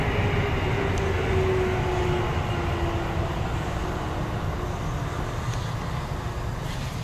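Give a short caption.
A vehicle passing.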